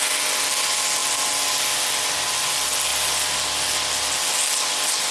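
Small electric pressure washer running continuously: a steady motor whine over the hiss of the high-pressure water jet striking a muddy concrete road.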